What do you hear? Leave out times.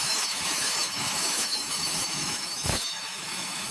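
Evolution R210SMS sliding mitre saw with its 210 mm tungsten-carbide-tipped multi-material blade starting up and cutting through a steel tube.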